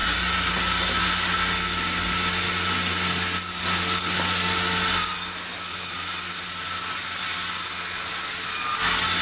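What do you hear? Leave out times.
Vertical log band saw running and cutting through a pulai log: a steady hum and high whine under the rasp of the blade in the wood. The cutting noise grows louder for long stretches and eases in between.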